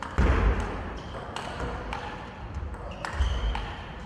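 Table tennis rally: the ball clicks sharply off bats and table in a quick exchange, about one hit every half second to second. Dull low thuds sound under several of the hits.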